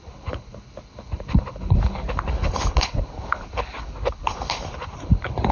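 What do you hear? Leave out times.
A clear plastic cup being handled and turned by hand, giving irregular light clicks and knocks.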